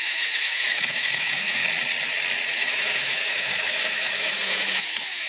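MIAN MU 48V cordless 6-inch mini chainsaw running at full speed, its chain cutting through a branch. A steady high-pitched whir that starts abruptly and eases slightly about four and a half seconds in.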